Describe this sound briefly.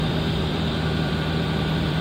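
A steady low electrical or mechanical hum with a few fainter steady tones over a constant hiss.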